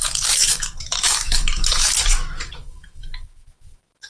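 Foil wrapper of a trading-card pack being torn open and crinkled by hand: a run of crackling rustles, loudest in the middle, thinning out in the last second.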